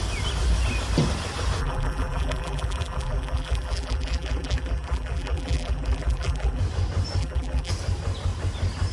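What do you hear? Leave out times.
Tow truck engine running with a steady low, pulsing throb, with a few sharp clicks over it.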